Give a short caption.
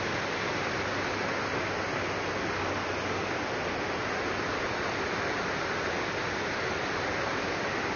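Steady rush of a small waterfall pouring over rock slabs into a pool.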